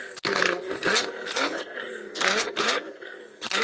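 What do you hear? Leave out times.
2020 Nissan GT-R's twin-turbo 3.8-litre V6 revved in quick blips while standing.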